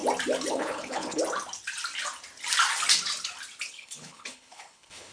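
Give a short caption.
Bath water sloshing in small splashes as a body moves in the tub.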